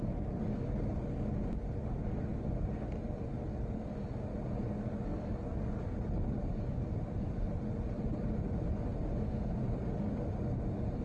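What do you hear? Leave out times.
Steady wind rushing over the microphone, mixed with road noise, during a fast downhill descent.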